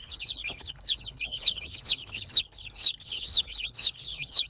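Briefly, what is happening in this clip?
A flock of young chicks peeping without a break.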